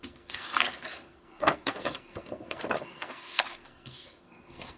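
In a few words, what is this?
paper handling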